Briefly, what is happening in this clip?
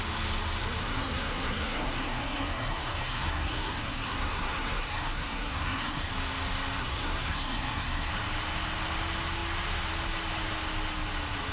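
Suzuki GSX-R1000 sport bike's inline-four engine at speed, its note rising and falling repeatedly as the rider accelerates and eases off through the bends. Heavy wind rush on the microphone runs under it.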